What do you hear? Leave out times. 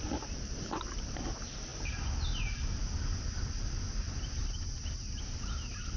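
A dog panting, with a steady high drone and a scattering of clicks and short falling chirps behind it.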